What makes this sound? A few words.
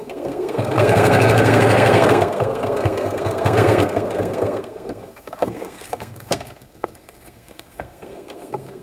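sewing machine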